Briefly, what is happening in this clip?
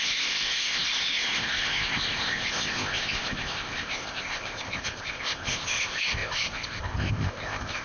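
A flock of black-headed gulls squealing and calling as they mob thrown bread on a pond, among flapping wings.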